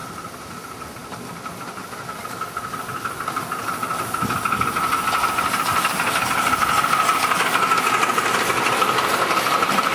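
Miniature ride-on steam locomotive hissing and chuffing rapidly as it approaches and passes, over a steady high-pitched tone, getting louder from about three and a half seconds in.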